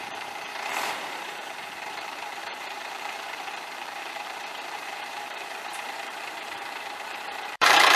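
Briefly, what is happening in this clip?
International 4900 dump truck.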